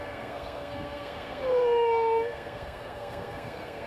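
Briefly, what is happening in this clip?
Airbus A321-211's CFM56 jet engines running at taxi power: a steady whine over a broad rush.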